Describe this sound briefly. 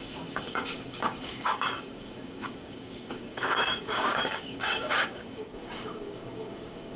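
Steel workpieces and tools knocking and clinking as they are handled, with scattered sharp metallic clinks.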